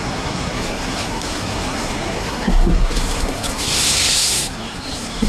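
Nylon webbing straps and plastic buckles of a backpack being handled: a low thump a little under three seconds in, then a short hissing rub of strap material about four seconds in, over steady background noise.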